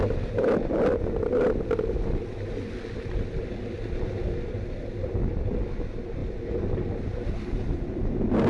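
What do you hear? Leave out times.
Wind buffeting the microphone over the rush of sea water along a racing yacht's hull in heavy seas.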